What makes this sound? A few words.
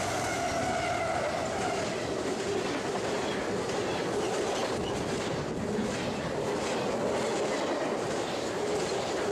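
freight train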